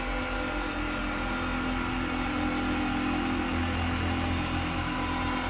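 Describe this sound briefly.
Dual-action orbital polisher with a foam pad running steadily on car paintwork, a continuous motor whine.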